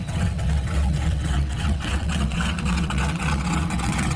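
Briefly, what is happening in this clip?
Dodge Ram SRT-10's supercharged 8.3-litre V10 idling steadily and loud through a newly installed exhaust.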